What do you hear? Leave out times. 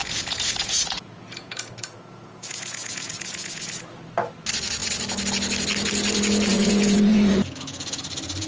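Fast, repeated scraping and rubbing strokes of a small hand tool on the metal frame of a Swiss-style pocket knife, in stretches that stop suddenly.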